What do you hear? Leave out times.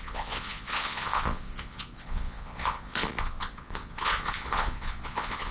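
Foil trading-card pack wrappers being torn open and crumpled, crinkling steadily, with sharp clicks and taps as the cards are handled.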